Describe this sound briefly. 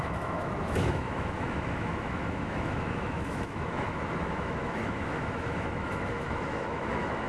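Running noise of a Kintetsu 1253-series electric train, heard from inside a passenger car.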